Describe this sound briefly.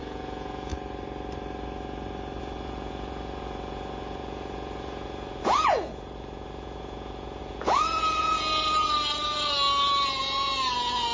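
Central Pneumatic composite air die grinder.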